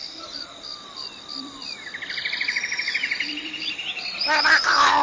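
Nature ambience of insects and birds: a fast pulsing insect trill comes and goes, over a steady run of high chirps, with short falling bird whistles. About four and a half seconds in, a louder pitched call with several tones joins.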